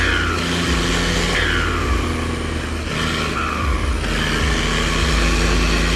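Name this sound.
tractor turbo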